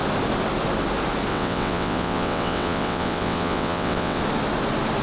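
Flood coolant hissing and splashing steadily inside the closed enclosure of a Haas TM-1P CNC mill while it drills a 304L stainless steel flange.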